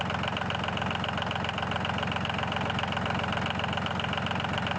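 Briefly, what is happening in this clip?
Small tractor-style engine running steadily with a knocking beat.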